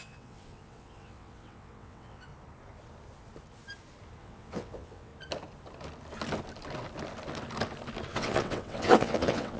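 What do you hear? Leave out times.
Small gasoline lawn mower engine running steadily.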